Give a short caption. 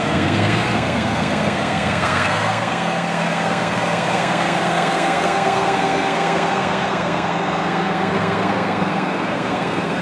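Tractor engines running as parade tractors pass at low speed: a John Deere 4020 going by mid-way.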